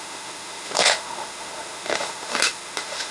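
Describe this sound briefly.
Palette knife working thick acrylic paint onto a canvas: a series of short clicks and scrapes.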